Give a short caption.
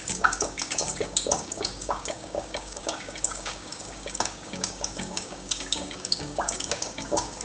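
Pastry meat pies deep-frying in a pot of hot oil.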